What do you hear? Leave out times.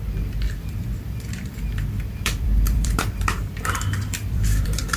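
Scattered sharp plastic clicks and rubbing as a butane utility lighter's metal barrel and plastic handle are pressed and fitted together by hand.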